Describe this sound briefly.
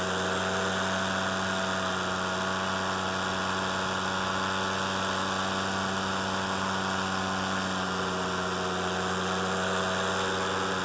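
Tandem paramotor's engine and propeller running loud and steady in flight.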